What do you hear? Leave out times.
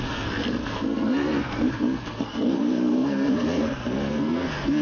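Rally car engine running hard, its pitch rising and falling again and again as it revs through the gears.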